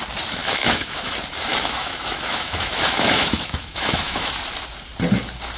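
Plastic packaging crinkling and rustling in irregular bursts as a poly mailer is slit open with a safety knife and a bagged item is pulled out and handled. The loudest rustle comes about half a second in.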